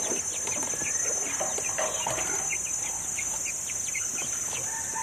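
Outdoor ambience of birds and insects: a steady high-pitched insect drone, with many short chirps scattered through it and one longer held call near the end.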